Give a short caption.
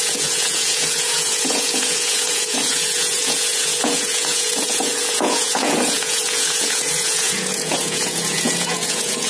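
Sliced onions, curry leaves and green chillies sizzling in hot oil in a kadai for a tempering. A wooden spatula stirs them now and then, scraping against the pan.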